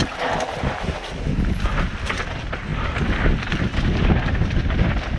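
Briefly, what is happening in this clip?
Wind rushing over a GoPro Hero 7 Silver's microphone while riding a mountain bike down a dry dirt singletrack, with the tyres rumbling over the dirt and the bike rattling and knocking over rough ground.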